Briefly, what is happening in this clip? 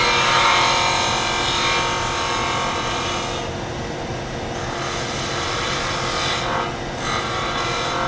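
Wood lathe running while a handheld turning tool cuts the spinning wood. The cutting noise comes in several passes and breaks off briefly between them.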